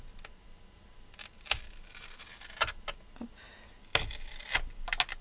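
Clear plastic packaging being peeled off and handled on a craft foil machine: crinkling rustles, loudest about four seconds in, with a few sharp clicks.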